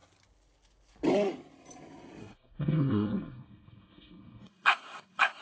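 A Rottweiler giving two loud, deep growling barks through a chain-link fence at a Vizsla puppy that has come too close, then two short sharp barks near the end.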